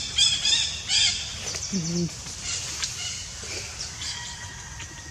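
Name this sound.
animal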